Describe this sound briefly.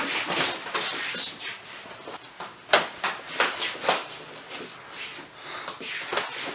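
Sparring in padded gloves and shin guards: about ten irregular slaps and thuds of punches and kicks landing, with feet scuffing on foam mats and short hissing bursts between the hits.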